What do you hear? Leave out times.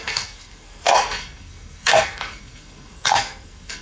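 A deck of tarot cards shuffled by hand.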